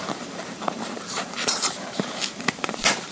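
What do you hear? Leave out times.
Handling of a small white cardboard packaging insert and clear plastic tray: soft rustling and scraping as it is opened.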